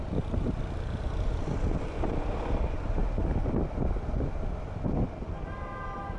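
Riding noise on a Yamaha X-Max 300 scooter: a steady low rumble of engine and road, with wind buffeting the microphone in irregular gusts.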